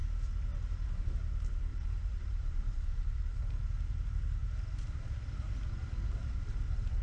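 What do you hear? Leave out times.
Steady low rumble of a slow-moving vehicle's engine and road noise, heard through a hood-mounted camera, with wind on the microphone and a faint steady high whine over it.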